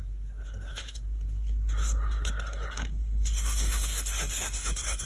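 Dry paintbrush scrubbing and dabbing acrylic paint through a plastic stencil onto glossy paper, with the stencil and paper being handled: scratchy rubbing and light taps, busier in the second half.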